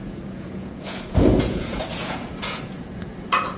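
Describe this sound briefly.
Scattered knocks and clatters of household objects.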